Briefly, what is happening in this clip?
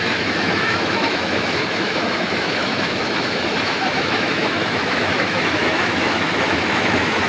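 White water rushing and churning over a small drop in a narrow creek.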